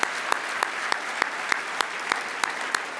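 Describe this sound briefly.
Audience applauding.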